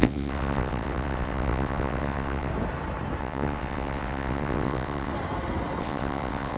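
A short sharp knock, then the steady rumble of a bus on the move, heard from inside its cabin.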